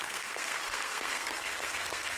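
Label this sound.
applause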